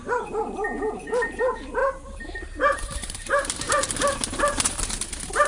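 A small dog yapping rapidly and repeatedly, several short yaps a second.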